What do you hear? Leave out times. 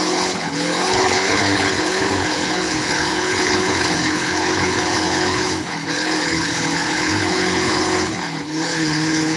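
Suzuki off-road 4x4's petrol engine revving hard and held at high revs as the vehicle powers out of muddy water and climbs a slippery slope.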